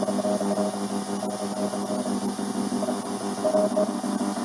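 Shortwave radio signal through a regenerative receiver's speaker: a tone keyed on and off in short beeps, taken for Morse code, over steady low droning tones and static hiss.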